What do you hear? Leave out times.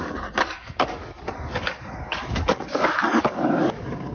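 Skateboard sounds.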